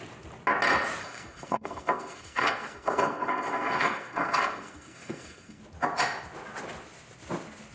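Clear plastic bags crinkling in several short bursts as the pasta maker's white plastic attachments are pulled out of their wrapping, with light knocks as the parts are set down on the counter.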